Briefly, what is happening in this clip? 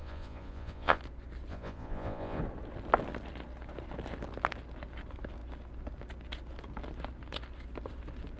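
Bare hands crushing crumbly chalky chunks into powder: soft, continuous crunching and crumbling.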